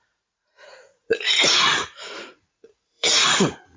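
A man coughs twice, about two seconds apart, each a short loud cough followed by a softer one.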